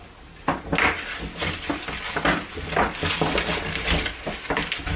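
A string of irregular knocks, taps and rustles from packs of bedding being rummaged through and picked up by hand.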